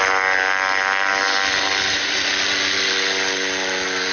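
Cessna Grand Caravan single-engine turboprop rolling past close by. Its propeller drone drops in pitch over the first two seconds as it goes by, then holds steady over a constant hiss.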